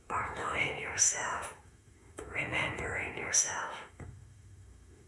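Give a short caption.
A woman whispering softly in short phrases.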